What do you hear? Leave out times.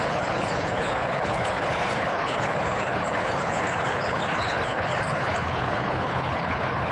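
Loud, steady road traffic noise.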